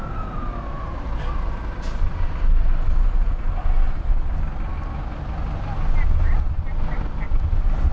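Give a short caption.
Road traffic at a street intersection: vehicle engines running.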